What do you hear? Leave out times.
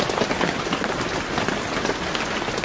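Rain falling steadily: a soft, even hiss with individual drops ticking sharply here and there.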